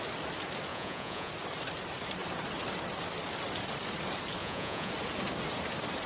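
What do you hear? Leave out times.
Steady rain falling: an even hiss with scattered sharper drop taps.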